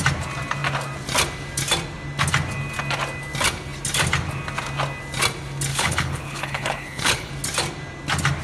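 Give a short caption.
Linerless sleeve-applicating machine running, sliding punched sleeves onto flat packs.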